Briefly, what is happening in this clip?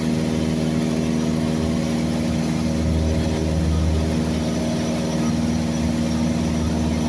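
Cessna 172S's four-cylinder Lycoming engine and propeller droning steadily in cruise, heard inside the cabin.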